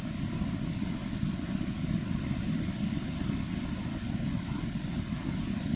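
Steady low rumble of background noise, even and unchanging throughout.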